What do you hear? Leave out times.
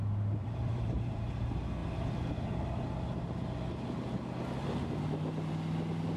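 Chevrolet ZZ4 350 small-block V8 crate engine in a 1975 Corvette, heard from the cabin while driving: a steady engine drone with wind and road noise.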